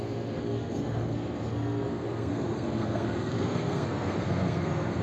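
Crowded station platform ambience: a steady low hum with murmured crowd chatter.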